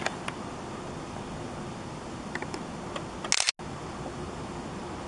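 Steady low background noise with a few faint ticks. About three and a half seconds in, a quick cluster of sharp clicks from the video camera's handling and controls, then the sound drops out for a moment where the recording cuts and restarts.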